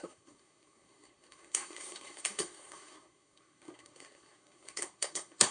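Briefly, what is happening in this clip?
Clear plastic toy packaging being handled and pried open: crinkling and sharp plastic clicks.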